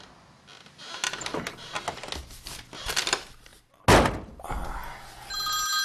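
Clicks and rattling in a VW Beetle's cabin as the driver climbs out, then a loud thunk from the car door shutting about three and a half seconds in. A steady high tone with several pitches comes in near the end.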